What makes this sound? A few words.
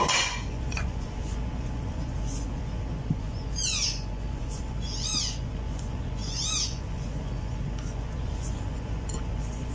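flour pouring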